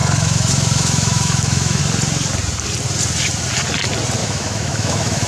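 A motor vehicle's engine running with a low, pulsing hum that fades about halfway through.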